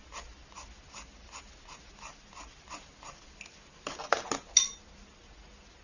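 Watercolour pencil scratching on watercolour paper in short back-and-forth strokes, about three a second, faint. A few louder taps about three and a half to four and a half seconds in, then it stops.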